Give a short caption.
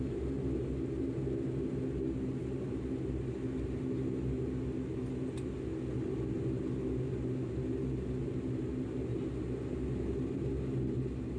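An airliner's engines heard from inside the cabin while taxiing: a steady drone with several steady low hums that holds at one level.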